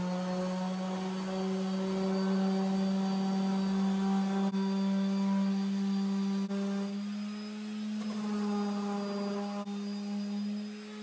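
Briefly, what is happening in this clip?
Knocks and clatter of plastic being handled on a workbench.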